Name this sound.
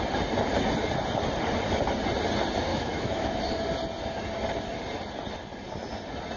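passenger train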